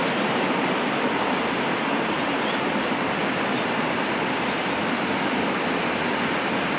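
Passenger carriages of a steam-hauled train rolling along the rails, a steady even noise, with a few faint high chirps scattered through it.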